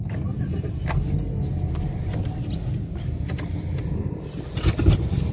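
Toyota Yaris engine idling, heard from inside the cabin as a steady low rumble, with a few light clicks from the controls and a thump about five seconds in.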